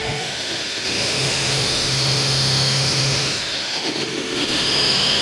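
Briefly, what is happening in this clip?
Electric angle grinder running under load, its abrasive disc grinding old weld and braze off a cast-iron casting, with a steady motor whine. The sound eases briefly a couple of times as the disc is lifted.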